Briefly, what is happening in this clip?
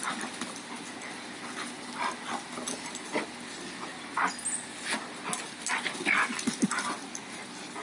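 A Rottweiler and a Basset Hound puppy play-fighting, with many short, sharp dog noises at irregular intervals.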